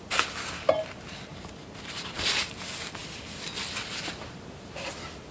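Soft handling sounds of kitchen utensils: a sharp click about half a second in with a brief metallic ring just after it, then light brushing and tapping noises.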